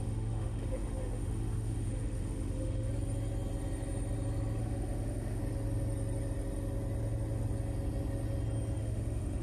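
Helicopter cabin noise in flight: a steady low drone from the engine and rotors, with a faint high whine above it.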